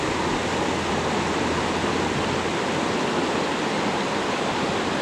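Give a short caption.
Running water of a small stream.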